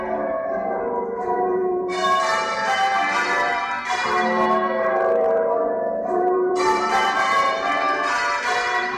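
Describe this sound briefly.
Change ringing on the Washington National Cathedral's ring of ten tower bells, rung by hand with ropes: the bells strike one after another in continuous rows, their ringing overlapping.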